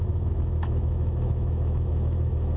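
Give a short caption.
A 2000 Dodge Ram 2500's 5.9 Cummins 24-valve inline-six turbo diesel running steadily at idle, heard from inside the cab, with a constant low rumble and no revving.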